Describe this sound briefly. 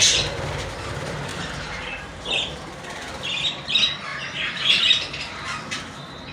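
Budgerigars chirping and chattering in short, irregular bursts.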